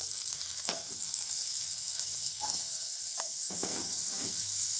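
Butter sizzling in a steel kadhai as chopped red onion is tipped in, with a few sharp knocks and clatters as the pieces land, and the sizzle getting a little louder once the onion is in.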